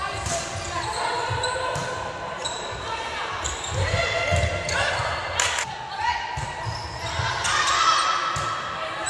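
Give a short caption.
Indoor volleyball being played in a large echoing sports hall: repeated sharp smacks of the ball being passed, set and hit, mixed with players calling and spectators shouting.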